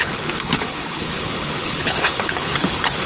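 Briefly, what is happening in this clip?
Scattered light clinks and rattles as a camping gas stove and its kit are unpacked and handled, over the steady rush of a mountain stream.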